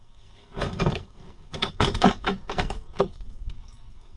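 Long screwdriver clicking and knocking inside the drain hole of the 7G-Tronic Plus transmission pan, in an irregular run of sharp clicks that is densest about two seconds in. It is pushing the plastic fill-level tube off inside the pan so the remaining fluid can drain out.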